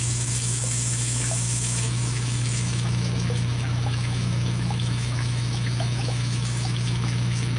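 Continuous trickle of running water with small scattered crackles, over a steady low hum.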